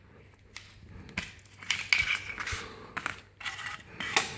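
Handling noise from an injection-moulded plastic holster and a Glock pistol being picked up and moved about: a string of irregular light clicks and knocks, with some rustling.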